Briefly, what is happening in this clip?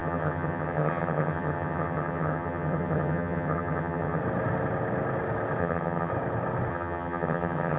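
BMW F 900 R's parallel-twin engine running steadily at low revs as the motorcycle pulls away and rolls slowly.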